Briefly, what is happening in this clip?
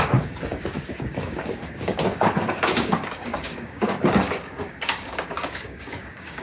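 Kittens scrambling and play-fighting on a corrugated cardboard cat scratcher: irregular scratching and scrabbling of small claws on cardboard and carpet, with light thumps.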